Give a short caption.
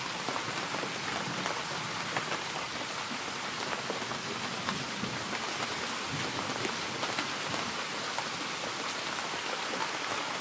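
Steady rain falling on a hard surface, a continuous hiss dotted with many small drop taps.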